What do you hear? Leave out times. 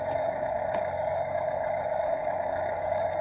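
Small electric motor of a motorized toy garbage truck whirring steadily.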